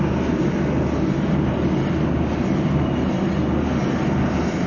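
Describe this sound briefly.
Screw-press manure dewatering separator running: its motor and screw make a steady mechanical drone with a regular low throb.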